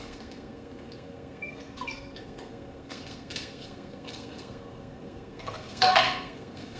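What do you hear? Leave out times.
A spoon clinking and scraping in a small cup, with short sharp clinks and knocks scattered throughout.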